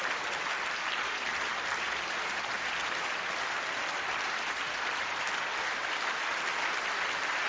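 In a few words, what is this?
audience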